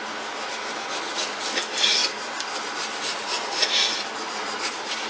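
Kitchen knife sawing through a tomato on a wooden cutting board: faint rasping strokes as the blade cuts through the skin and flesh, a little stronger about two seconds in and again near four.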